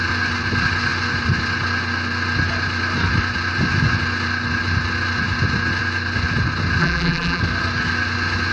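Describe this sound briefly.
A steady machine hum holding several fixed tones, under soft rustling and light knocks of clothes being handled and hung on a rack.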